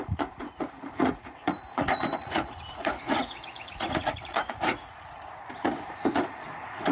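Irregular clicks, snips and knocks of tin snips working a downspout while a plastic downspout filter is pushed against it and test-fitted, some strokes carrying short squeaks. The loudest is a sharp knock near the end.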